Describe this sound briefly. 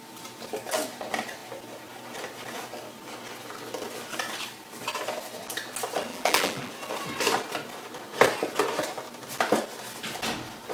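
Cardboard packaging being handled on a tabletop: scattered taps, knocks and scrapes as the box, its inserts and a hard carrying case are moved about.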